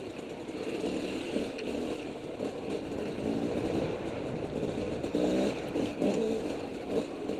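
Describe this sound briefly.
Two-stroke dirt bike engine heard close up from the bike, revving up and falling back again and again as the throttle is opened and closed along a twisting trail.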